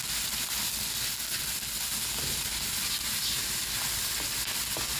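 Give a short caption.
Food sizzling in a hot wok on medium-high heat, a steady frying hiss, as a spatula stirs and tosses it. A few sharp knocks of the spatula against the wok come through.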